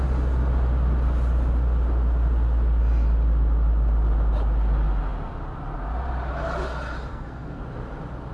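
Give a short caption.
Roadster driving on an open road: a steady low engine and road drone.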